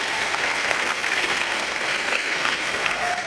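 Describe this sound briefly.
Hall audience applauding steadily.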